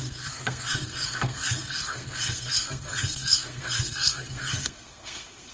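Knife blade in 154CM steel (Bark River Bravo EDC) drawn in single strokes across a 10,000-grit Pride Abrasive polishing stone: a repeated soft scraping, about two or three strokes a second, that stops about four and a half seconds in.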